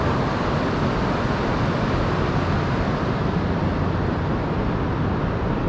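Steady rushing of a river flowing over rapids, an even, unbroken wash of noise.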